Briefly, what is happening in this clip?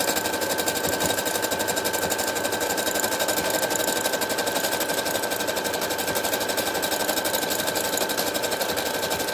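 Brother FS155 computerized sewing machine running steadily, sewing a decorative embroidery-style stitch: a rapid, even clatter of needle strokes over a steady motor whine.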